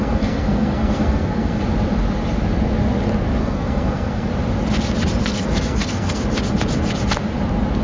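Steady low rumble of an underground metro station's concourse with a faint steady hum. About four and a half seconds in comes a rapid run of sharp clicks and rubbing lasting about two and a half seconds.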